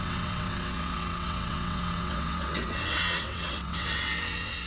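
Ryobi 6-inch bench grinder motor running steadily. About two and a half seconds in, the edge of a steel lawnmower blade is pressed against the spinning wheel for grinding passes that sharpen it, with a couple of brief breaks as the blade is lifted and set back.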